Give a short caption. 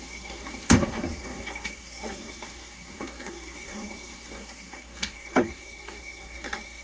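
Hemodialysis machine running during a test.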